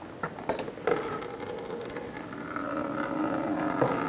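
A few sharp clicks as the radiator's plastic drain screw is turned by hand, then engine coolant streams out into a plastic drip pan: a steady pour that rings with a few held tones and grows slightly louder.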